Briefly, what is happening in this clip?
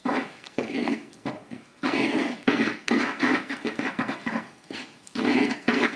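Fork stirring flour, water and olive oil into a wet, sticky dough in a wooden bowl: a couple of light clicks.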